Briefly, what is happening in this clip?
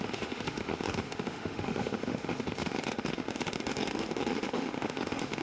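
Kerala temple-festival fireworks (vedikkettu) going off in a dense, unbroken barrage: rapid explosions run together into one continuous crackle and rumble.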